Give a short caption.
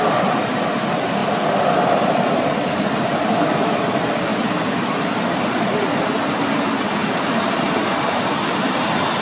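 Insects trilling: a steady, high-pitched, rapidly pulsed trill at one pitch over a constant background hiss.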